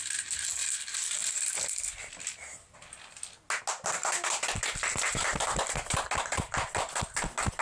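A line of dominoes toppling on a tiled floor: rapid small clicks and clatter. About three and a half seconds in, a steady run of sharp clacks starts suddenly, about five a second.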